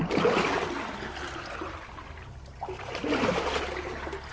Novigrad, Croatia - square hole
sounds of sea from near the square hole, pebbles and sea foam
18 July 2013, ~22:00